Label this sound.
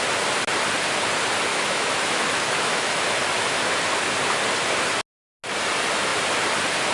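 waterfall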